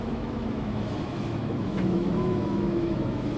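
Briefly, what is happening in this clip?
A 2007 Mercedes-Benz Citaro G articulated bus, its OM457 diesel and ZF Ecomat six-speed automatic running steadily at road speed in fifth and sixth gear.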